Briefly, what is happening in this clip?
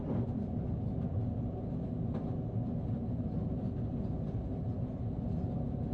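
Hamburg S-Bahn electric train running along the track, heard from the driver's cab: a steady rumble from the running gear, with a handful of sharp clicks as the wheels cross rail joints and points.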